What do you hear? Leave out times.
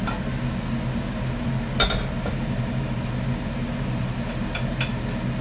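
Steady kitchen hum from the range hood fan over a lidded wok on a gas burner, with a few sharp clinks of dishes and utensils.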